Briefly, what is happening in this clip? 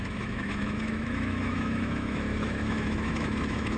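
ATV engine running under load as the quad climbs a trail, its pitch rising and falling a few times with the throttle.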